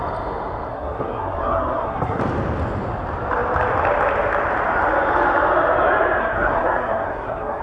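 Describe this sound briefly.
Futsal being played in a large indoor hall: a few dull thuds of the ball being kicked and bouncing on the wooden court, over players calling out.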